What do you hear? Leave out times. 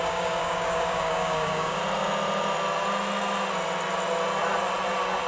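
FPV quadcopter's brushless motors and propellers whining steadily in flight.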